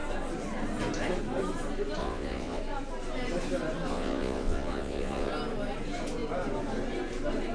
Long file of people waiting in a bar called Izobar, which is a fast food.